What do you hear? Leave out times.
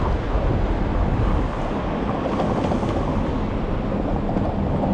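Busy city-street din: cars and a van passing at an intersection, with wind on the microphone.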